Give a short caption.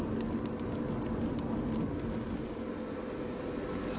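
Car driving on a road, heard from inside the cabin.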